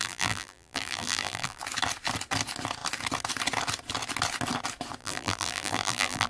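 Small utensil stirring candy powder and water in a plastic candy-kit tray: rapid, continuous scraping and tapping against the plastic, with a short pause about half a second in.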